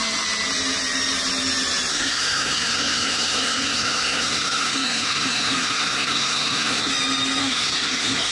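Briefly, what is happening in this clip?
Small cordless screwdriver motor and gearbox whining steadily as it drives a 5x50 mm screw into wood. The pitch slowly falls as the screw bites deeper and the load builds. This is the older Parkside 4-in-1 model.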